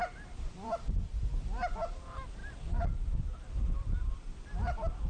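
Canada goose honks and clucks, several overlapping at irregular intervals, over a low rumble of wind on the microphone.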